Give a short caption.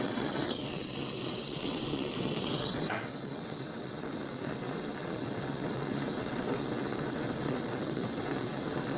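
Hand-held LPG (propane) torch flame burning with a steady rushing noise as it heats a small steel disc.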